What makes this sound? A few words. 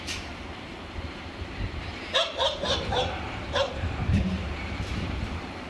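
dog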